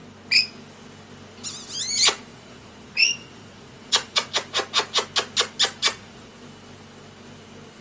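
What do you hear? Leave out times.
Rainbow lorikeet calling: a few sharp screeches and short chirps.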